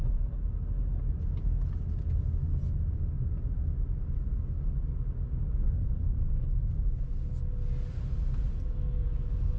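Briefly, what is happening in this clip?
Car driving, heard from the cabin: a steady low rumble of road and engine noise with a faint steady hum.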